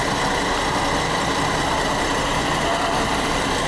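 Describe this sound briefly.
Steady street din around a parked Renault Camiva fire truck: a vehicle engine running steadily, with people talking nearby. No siren is sounding.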